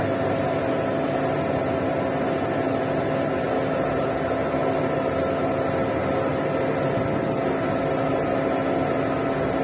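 Putzmeister 49-5 truck-mounted concrete pump running: the engine and hydraulic pump give a loud, steady drone with a constant hum, unchanging throughout.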